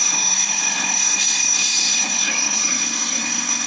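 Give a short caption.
Dental laboratory handpiece whining at high speed as its bur works texture into the surface of a tooth, with scratchy bursts each time the bur bites into the surface.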